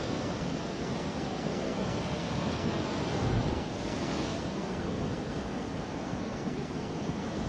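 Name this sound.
ocean waves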